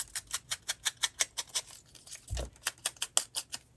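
Ink blending tool dabbed rapidly on an ink pad and onto a paper flower: a run of light, quick taps, about six a second. The tapping pauses a little past halfway, where there is one duller knock, then picks up again.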